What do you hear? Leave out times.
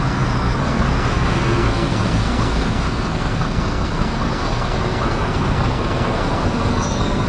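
Large diesel truck engine running steadily, a low even rumble with no revving.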